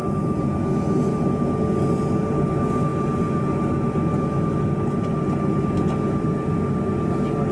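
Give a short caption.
Steady cabin rumble of a Bombardier CRJ-200 being pushed back before engine start.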